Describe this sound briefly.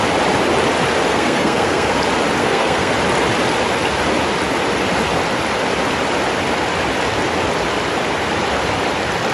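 Shallow stream running over rocks, a steady rush of rippling water.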